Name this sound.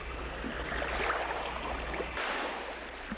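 sea waves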